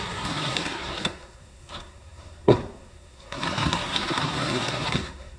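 An old brick dragged across a polyurethane-finished wooden board, scraping in two strokes, as a scratch test of the finish. A single sharp knock comes between the strokes.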